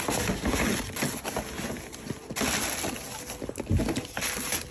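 Crinkly white tissue-paper wrapping rustling and crackling as it is handled and pulled back inside a cardboard gift box, in irregular bursts with small clicks.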